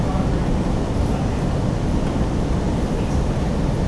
Lonely hospital corridor with patients chiming for help, Houston, Texas
Roaming the hallways of Memorial Hermann Hospital after midnight, encountering lone walkers supported by I.V. rigs; doctors and nurses wheeling gurneys along, patients chime for their nurses from their rooms. Elevator doors opening/closing, people talking, shoes squeaking, A/C blowing.
Tascam DR100 MK-2 internal cardioids